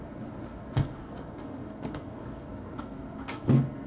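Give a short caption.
Trading-card boxes and packs being handled on a table.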